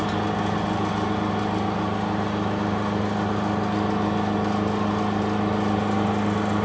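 Thojomech TFC11 CNC milling machine cutting aluminium with a 12 mm four-flute end mill, 3 mm deep under flood coolant: a steady machining hum with several fixed tones.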